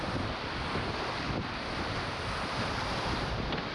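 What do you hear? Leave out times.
Loud, steady rushing of a steep whitewater river rapid close to the microphone, with water splashing and wind noise on the microphone as a kayak runs through it.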